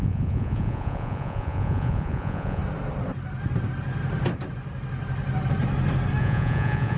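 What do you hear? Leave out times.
A vehicle engine running steadily.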